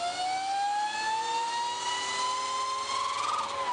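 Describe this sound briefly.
Electric GSX-E motorcycle's motor and drivetrain whining loudly on a chassis dyno during a full-power pull in its highest-power mode 4. The pitch climbs quickly.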